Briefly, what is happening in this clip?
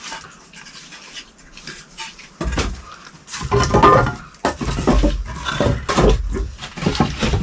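An animal calling.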